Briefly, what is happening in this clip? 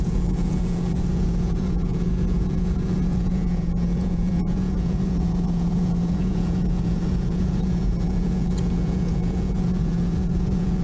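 Boeing 717's rear-mounted Rolls-Royce BR715 turbofan engines running at taxi power, heard inside the cabin.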